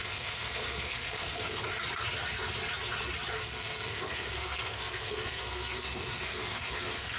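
Water running steadily from a bathtub tap, filling the tub, with a short click about one and a half seconds in.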